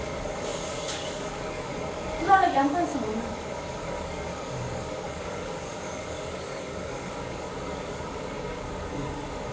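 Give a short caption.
Whole-body cryotherapy cabin running, a steady hiss of its chilling air flow as the chamber cools toward minus 160 degrees.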